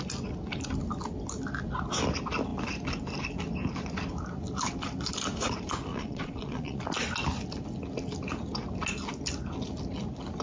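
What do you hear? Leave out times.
Close-miked chewing of tomato-braised beef rib meat and green beans, with scattered faint wet clicks from the mouth.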